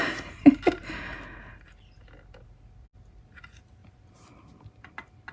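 Crafting handling sounds: embossing powder tipped off a paper strip held in tweezers into a metal catch tray, a soft hiss in the first second and a half, with a sharp click just under a second in and a few faint ticks near the end.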